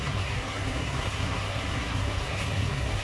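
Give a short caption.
A steady low machine hum under a faint even hiss, unchanging throughout.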